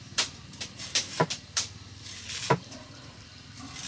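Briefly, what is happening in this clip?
Kitchen utensils and pots clinking and knocking in irregular sharp clicks.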